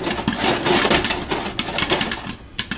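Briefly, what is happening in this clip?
Popcorn kernels popping in a covered metal pot on the stove: a rapid, dense crackle of pops.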